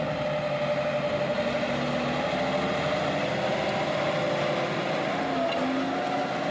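Massey Ferguson tractor's diesel engine running steadily under load while pulling a planter, with a steady whine that wavers slightly in pitch about five and a half seconds in.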